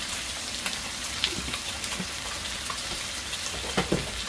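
Chicken pieces sizzling steadily in oil in a frying pan, with a few light knocks of a spatula in the pan about one and a half and four seconds in.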